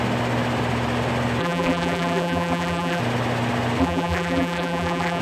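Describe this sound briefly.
Steady machine hum and hiss, slowly growing a little louder.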